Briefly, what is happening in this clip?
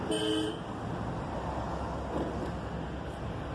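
Steady outdoor background rumble.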